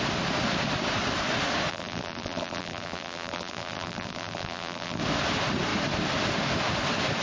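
River rapids rushing steadily: whitewater pouring through a man-made drop and standing wave. Wind buffets the microphone, adding a low rumble.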